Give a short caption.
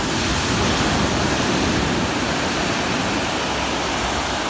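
Surf washing onto a sandy beach.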